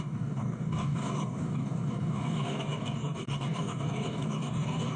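Food processor motor running steadily with its dough blade, churning pie crust dough as it gathers into a spinning mass after cold water has been added.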